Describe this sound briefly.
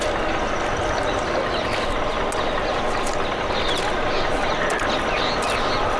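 Tube-well pump running steadily, a hum made of several steady tones.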